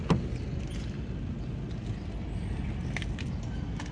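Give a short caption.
Driver's door of a 2013 Honda Accord being opened.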